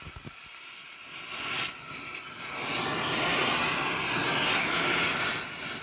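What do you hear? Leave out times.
Oxy-acetylene cutting torch hissing as it burns through the bolts on a combine harvester's track frame, to get a broken track roller off.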